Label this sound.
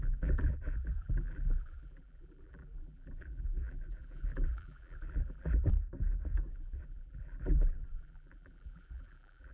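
kayak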